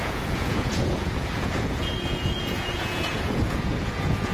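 Heavy rain pouring down steadily, with wind buffeting the microphone in a low rumble.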